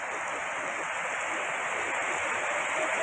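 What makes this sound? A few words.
rain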